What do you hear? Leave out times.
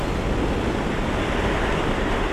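Motorcycle ridden at speed: heavy wind rush on the microphone over the engine.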